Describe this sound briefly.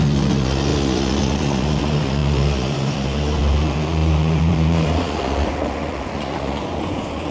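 City street traffic.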